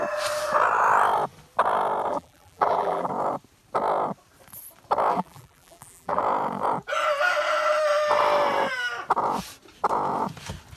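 Broody hen on her nest growling in a run of harsh, purr-like calls, about one a second, likened to a cat purring. Twice, at the start and about seven seconds in, a longer drawn-out note at a steady pitch.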